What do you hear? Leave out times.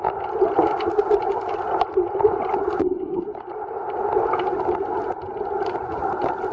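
Sound heard underwater: a steady, muffled hum with scattered faint clicks and crackles.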